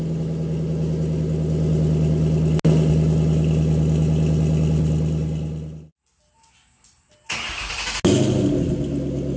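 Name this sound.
car exhaust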